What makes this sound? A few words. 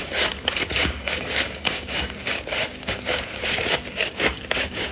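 freezer frost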